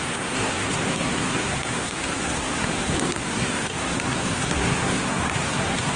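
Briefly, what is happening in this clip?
Steady rain falling on an elevated subway platform and its structure: an even hiss scattered with sharp drop ticks.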